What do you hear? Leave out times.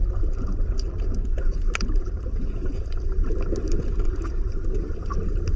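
Underwater sound while snorkelling over a coral reef: a steady, muffled low rumble of water with scattered faint crackles and clicks.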